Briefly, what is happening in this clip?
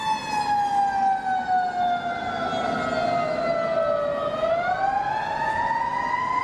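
Emergency vehicle siren wailing slowly.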